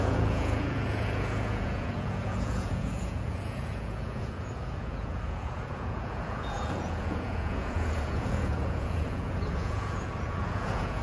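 Steady low rumble of running vehicles and road traffic.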